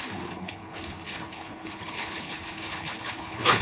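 Close-miked eating sounds: chewing and a soft tortilla wrap rustling in the hands, heard as a run of small, fast clicks and crackles, with one louder burst near the end. A faint steady hum underneath stops near the end.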